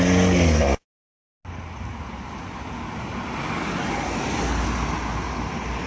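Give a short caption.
Cars driving past on a street.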